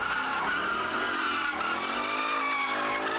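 Drift car's engine revving hard with its tyres squealing through a slide; the engine pitch dips and climbs again about halfway through.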